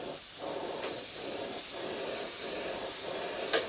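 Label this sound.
airbrush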